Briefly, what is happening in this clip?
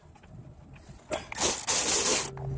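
Metal clinks and rattles of a brake caliper and its hardware being handled and fitted back over the pads, broken by three loud rustling bursts of handling noise.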